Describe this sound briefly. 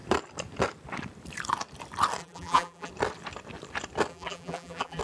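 Close-miked chewing of stir-fried yakisoba with beef brisket and thick glass noodles: a dense, uneven run of short mouth clicks and smacks.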